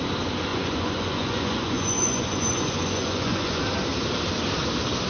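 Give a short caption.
Diesel engine of a Super Luxury coach bus running steadily as the bus pulls away and turns past at close range.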